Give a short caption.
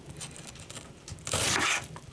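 A kitchen knife chopping an onion on a wooden cutting board, with quick, uneven cuts striking the board.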